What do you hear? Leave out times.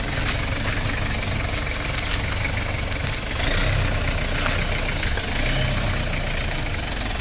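Two Kubota farm tractors' diesel engines running under load as the tractors pull against each other in a tug-of-war, with a knocking diesel clatter.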